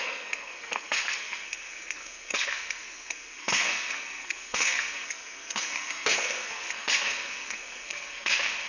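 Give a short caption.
Fireworks going off.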